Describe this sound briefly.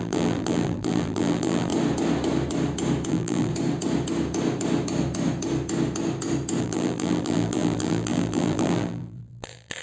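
Hammer blows on the steel parts of a pneumatic drill, struck through a punch.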